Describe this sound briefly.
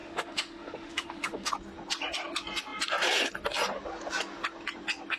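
Close-miked eating of braised meat on the bone.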